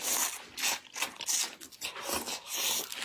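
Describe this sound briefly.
Close-miked biting and chewing of raw marinated shrimp: wet crunching, smacking and clicking mouth sounds.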